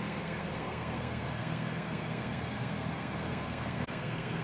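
Wolf countertop oven running as it preheats: a steady whirring hum, with a momentary break about four seconds in.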